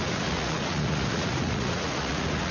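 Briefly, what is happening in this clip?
Steady rain with rolling thunder rumbling low underneath.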